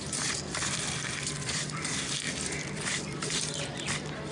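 Fingers crushing fried dried red chillies with chopped onion and garlic in a steel bowl, mixing a hilsa bharta by hand: irregular dry crunching and crackling that comes and goes.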